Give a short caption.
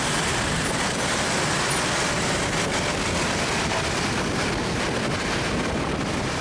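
Steady din of heavy urban traffic, mostly motorcycles and cars, heard from within the traffic while moving along with it.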